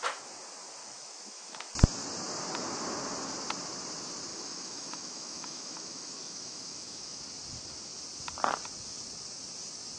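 A steady high-pitched chorus of insects chirring. It grows louder after a sharp knock about one and a half seconds in, with a few scattered clicks and a thump near the end.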